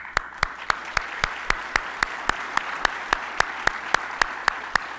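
Audience applauding. A single clapper stands out loud and steady above the crowd at nearly four claps a second, starting about a third of half a second in.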